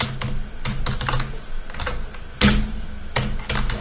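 Typing on a computer keyboard: irregular keystroke clicks, with one louder key strike about two and a half seconds in.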